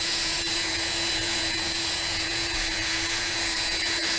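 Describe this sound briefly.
Electric drill driving a pad from a 3M headlight restoration kit on a plastic motorcycle windscreen.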